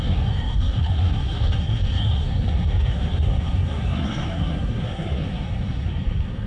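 Steady low rumble of wind on the microphone, with the faint, steady whine of a quadcopter drone's propellers hovering, its pitch wavering slightly about halfway through.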